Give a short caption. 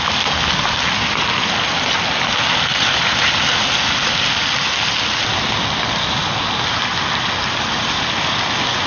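Ground beef, potatoes and tomatoes sizzling in a pan over campfire embers.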